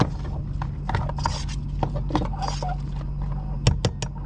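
A metal spoon stirring and scraping in a small metal camp pot, clinking against its sides, with a quick run of sharp clinks near the end, over a steady low hum.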